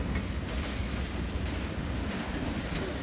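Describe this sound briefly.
Autorack cars of a CSX freight train rolling past close by: a loud, steady rumble and rush of steel wheels on rail, with irregular clacks as wheels cross rail joints.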